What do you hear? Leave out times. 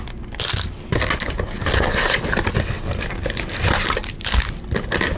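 Foil-wrapped 2018 Topps Museum Collection baseball card packs crinkling and cardboard boxes rustling as the packs are pulled from the opened boxes and set down, in short irregular bursts.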